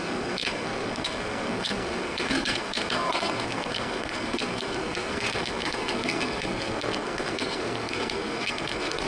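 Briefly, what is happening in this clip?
Hex key clicking and ticking against metal as the quad rail's set screws are turned clockwise by hand and the key is repositioned.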